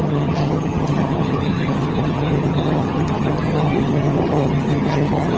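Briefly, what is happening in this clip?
Steady low rumble of an MRT metro train running along elevated track, heard from inside the front car.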